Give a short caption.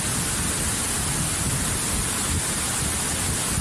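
Waterfall: water cascading down a steep rock face in a steady, unbroken rush with a bright hiss.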